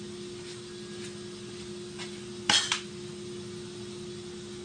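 Hand tools clinking against metal: a few light clicks and a sharp double clink just past the middle, over a steady shop hum.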